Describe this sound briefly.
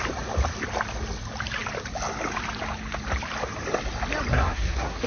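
Shallow river water splashing and sloshing as people wade through it, with a constant rumble of wind on the microphone.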